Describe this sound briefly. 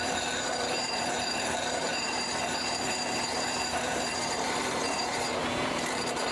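Pneumatic die grinder running continuously while it grinds the steel cutting edge of a tractor finishing-mower blade to sharpen it: a steady machine tone under harsh grinding noise.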